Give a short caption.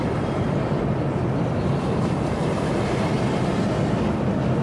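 Steady low rumble of distant traffic and boat engines, with wind on the microphone.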